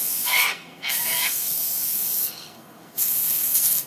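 Aerosol can of silver coloured hairspray spraying in three bursts with short gaps between them: the first under a second, the second about a second and a half long, the third under a second near the end.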